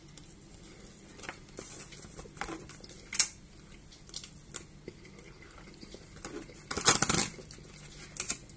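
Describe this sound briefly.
Metal spoon clinking and scraping in a plastic tub of Olivier salad, with scattered light clicks.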